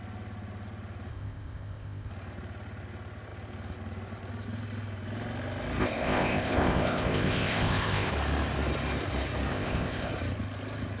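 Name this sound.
quad bike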